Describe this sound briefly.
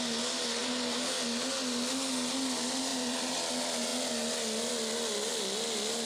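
Pro stock diesel pickup engine at full throttle pulling a weight-transfer sled, its pitch wavering rapidly up and down over heavy noise.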